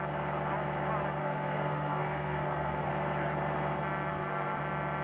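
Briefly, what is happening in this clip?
Light aircraft engine droning steadily at cruise, heard loud from on board in flight.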